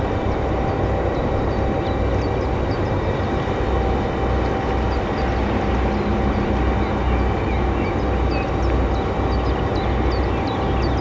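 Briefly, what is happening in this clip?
Large crude oil tanker passing close.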